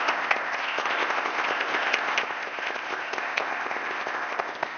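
Audience applauding, many hands clapping steadily, fading out near the end.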